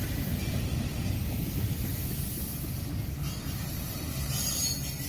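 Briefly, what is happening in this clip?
A freight train rolling past at track level: a steady low rumble of wheels on rail.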